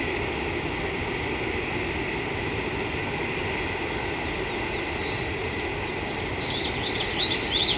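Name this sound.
bird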